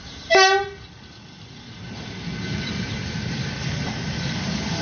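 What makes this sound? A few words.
electric train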